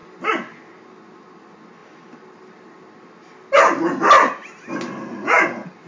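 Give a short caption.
13-week-old Great Dane puppy barking in agitation at a paper bag.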